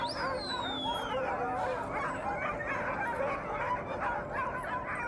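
A yard full of tethered sled dogs barking and yipping at once in a loud, continuous chorus, with one high whine near the start that slides down in pitch.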